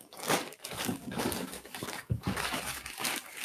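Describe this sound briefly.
Clear plastic bag crinkling and rustling as hands handle the jersey packed inside it, a run of irregular crackles.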